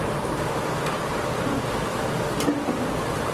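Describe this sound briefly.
Chicken legs deep-frying in a kadai of bubbling oil, a steady sizzle.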